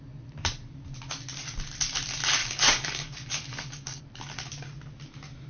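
Foil trading-card pack crinkling as it is torn open by hand, loudest in the middle. A single click comes just before, under a second in.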